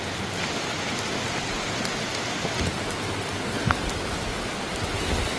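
Steady rain falling and pattering on surfaces, with a few faint sharp drop ticks here and there.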